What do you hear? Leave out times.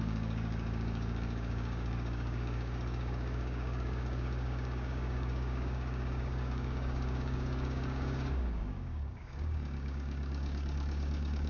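Heavy diesel engine of earthmoving equipment running steadily at a low, even pitch.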